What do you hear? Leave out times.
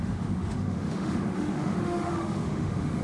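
2011 MINI Cooper S's turbocharged four-cylinder engine heard from inside the cabin under hard track driving.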